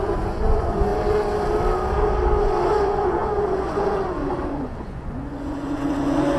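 Twin brushless electric motors of a 2.35 m RC speedboat whining at speed. The pitch holds, falls away about four seconds in as the throttle comes off, then climbs again near the end.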